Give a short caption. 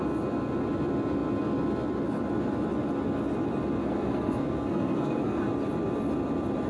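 Steady cabin noise of a twin-engine jet airliner climbing after takeoff, heard from a seat over the wing: a loud, even rush of engine and air noise with a few steady high turbofan tones running through it.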